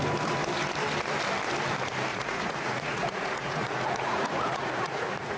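Audience applauding, a steady, dense clapping throughout.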